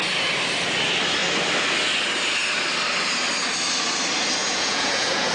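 A diesel high-speed passenger train passing at speed on an embankment, its coaches making a steady, even rushing noise over the track.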